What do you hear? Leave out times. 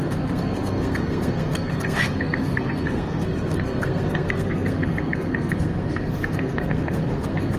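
Barber's scissors snipping short hair at the nape, a run of quick small clicks coming in bursts, over a steady low room hum.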